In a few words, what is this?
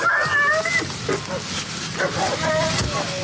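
police siren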